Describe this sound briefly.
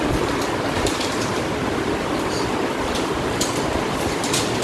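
Several plastic Rubik's-type twisty puzzles being turned quickly at once: a continuous irregular clicking and rattling of the layers, over a steady room hum.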